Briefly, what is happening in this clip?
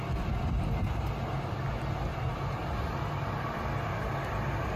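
Electric train cars moving along depot tracks.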